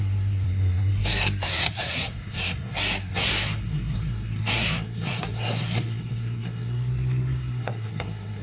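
Cordless drill running steadily as it drives a screw into a small piece of pallet-wood siding, with a run of sharp clicks between about one and six seconds in. The motor stops near the end.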